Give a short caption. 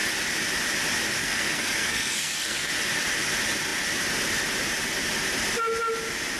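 Steam locomotives hissing steam.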